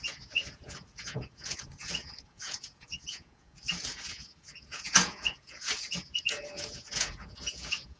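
Small caged songbird giving short chirps, among many quick clicks and rustles.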